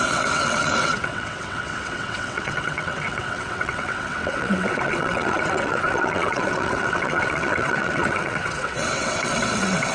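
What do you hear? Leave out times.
Underwater sound on a scuba dive.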